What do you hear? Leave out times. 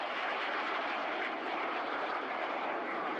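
BAC Jet Provost T.5 jet trainer flying overhead.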